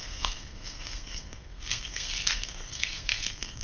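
Plastic bubble wrap crinkling and rustling in irregular bursts as it is handled and pulled open around new fishing rods.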